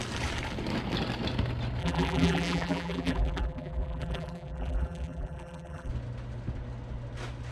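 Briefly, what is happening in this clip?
Frozen cooked lobster shells tipped from a plastic zip-top bag into a stainless steel stockpot, clattering and cracking against each other and the pot, with the bag crinkling.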